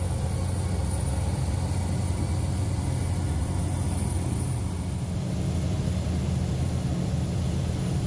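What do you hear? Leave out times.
Single-engine floatplane's engine and propeller droning steadily in flight, heard from inside the cabin.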